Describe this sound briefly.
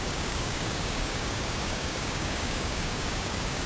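Steady, loud hiss of static-like noise, even across high and low pitches, with no other sound.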